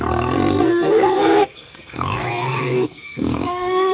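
An animal calling: three pitched, wavering calls of about a second each, separated by short gaps.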